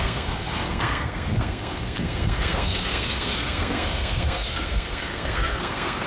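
Steady broad hiss over an uneven low rumble, with a few faint clicks, typical of wind and handling noise on a phone's microphone while walking.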